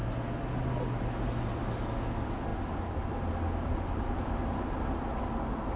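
Police car driving, heard from inside the cabin: a steady low engine hum under road and tyre noise.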